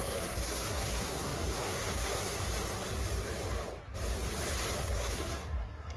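Hot air balloon's propane burner firing in long blasts, a loud steady rushing hiss that breaks off briefly about four seconds in and again near the end. Wind rumbles on the microphone underneath.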